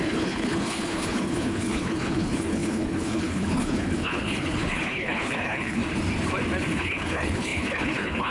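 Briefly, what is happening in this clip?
CSX double-stack intermodal freight train's container well cars rolling past close by: a loud, steady rumble and rattle of wheels on rail with a steady low tone.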